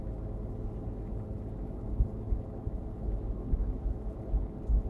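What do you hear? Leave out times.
Steady low rumble of road and engine noise inside a 2016 Nissan Versa's cabin while it drives on the highway, with uneven deeper swells.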